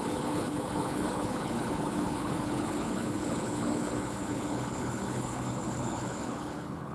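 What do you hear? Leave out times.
Heavy diesel trucks climbing a steep grade under load: a Hino truck's engine runs hard as it goes by.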